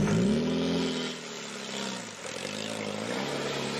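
Land Rover Defender 90's engine revving hard under load as it climbs through a deep rut, pitch surging up, dropping back about halfway, then rising again near the end, while its wheels spin and throw dirt.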